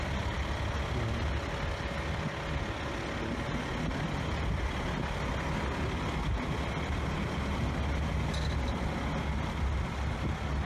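Fire engine's diesel engine idling steadily, a low continuous rumble with a faint steady hum.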